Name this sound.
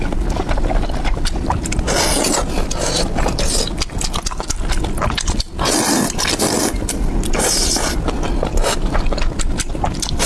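slurping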